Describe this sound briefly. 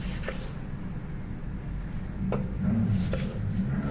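Kitchen knife cutting through a rolled cucumber garnish and knocking on a wooden cutting board: about five short sharp knocks.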